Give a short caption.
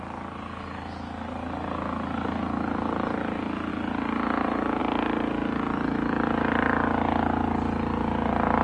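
Police Scotland's Eurocopter EC135 helicopter circling overhead.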